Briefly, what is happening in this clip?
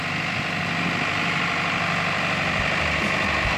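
Case IH tractor with a front loader driving past, its diesel engine running steadily and growing louder as it comes closer.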